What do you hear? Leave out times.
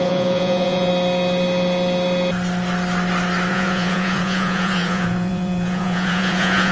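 Steady electrical hum with several high whining tones, from a powered-up electric four-wheel independent steering test vehicle.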